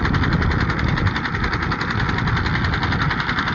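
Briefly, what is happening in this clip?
Petter-type single-cylinder diesel engine driving a tubewell pump, running steadily with a fast, even knocking beat, alongside the steady rush of pumped water pouring from the outlet pipe.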